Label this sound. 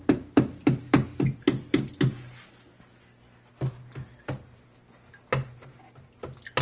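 sump pump pipe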